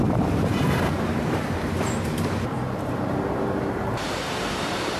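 Steady rumble of vehicle noise, rougher and louder in the first second, with a faint steady tone about three seconds in.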